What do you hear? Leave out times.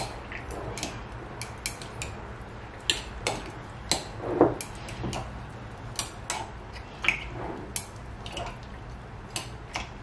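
A wooden stick tapping and scraping against the glass of mason jars packed with roasted green peppers as trapped air is worked out, with the jars clinking against each other and the counter as they are handled.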